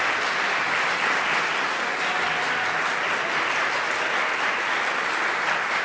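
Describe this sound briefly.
Audience applauding.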